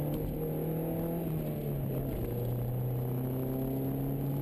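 Honda CRX's 1.6-litre four-cylinder engine, with an aftermarket exhaust, running under way while the car is driven. The engine note holds steady, drops in pitch about one and a half seconds in, then holds at the lower pitch.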